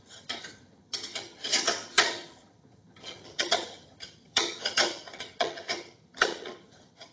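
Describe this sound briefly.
Ratchet wrench clicking in short bursts of strokes as bolts are tightened.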